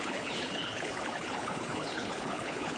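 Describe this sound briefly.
Steady running, trickling water, with short high bird chirps now and then over it.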